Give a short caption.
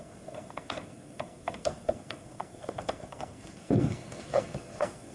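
Irregular clicks, taps and knocks of a plastic RC radio transmitter case being worked on with a screwdriver and handled at a table.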